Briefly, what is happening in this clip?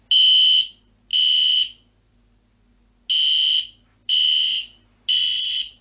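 Fire alarm horn of an Edwards (EST) Genesis horn strobe sounding the temporal-3 evacuation pattern: three short, high-pitched blasts, a pause.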